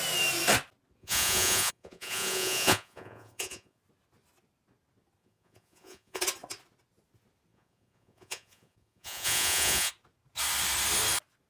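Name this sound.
drill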